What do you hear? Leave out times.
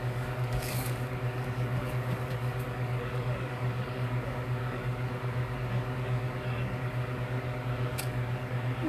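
Steady low background hum with a ladder of even overtones.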